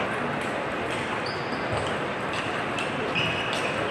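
Table tennis ball struck back and forth in a rally, several short, sharp pings off the bats and table over a steady background hiss.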